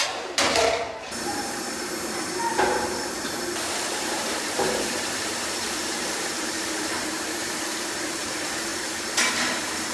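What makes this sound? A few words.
cooking vessels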